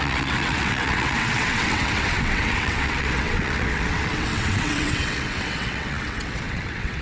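Steady roar of city street noise, slowly easing off.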